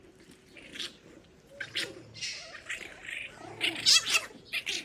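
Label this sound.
puppy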